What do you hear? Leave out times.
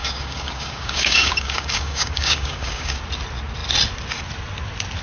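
A metal hand trowel digging in soil and twigs: scattered scrapes and crunches.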